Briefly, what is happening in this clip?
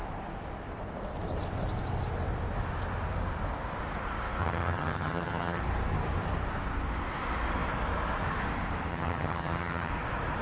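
Steady low rumble and hiss of background ambience, with a few faint high chirps scattered through it.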